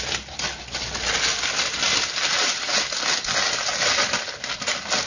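Dense crinkling and crackling as a hand works dry pancit canton noodle blocks into a pot of boiling stock. It stops abruptly near the end.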